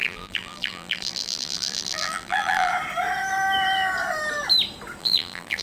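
A rooster crows once, a single long call of about two and a half seconds starting about two seconds in and dropping in pitch at the end. Small birds chirp in short, quick calls before and after it.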